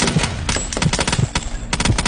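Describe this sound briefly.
Gunfire.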